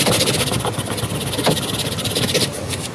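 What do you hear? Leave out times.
Derwent Inktense ink pencil shading on paper.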